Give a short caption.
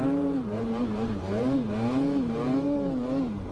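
Polaris 9R 850 two-stroke mountain snowmobile engine revved up and down again and again as the sled is worked loose and turned in deep snow.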